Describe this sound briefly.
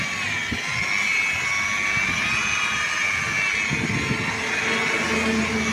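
Hand-held electric rotary polisher running against a car's bodywork, a steady motor whine whose pitch wavers slightly as the pad is pressed on, while Teflon polish is buffed into the paint.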